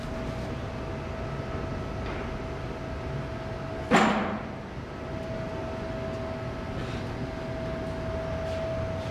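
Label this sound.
metal impact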